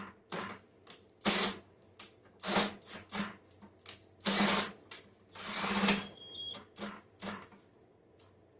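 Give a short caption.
Cordless drill with a 10 mm socket driving bolts back into a mower's top cover.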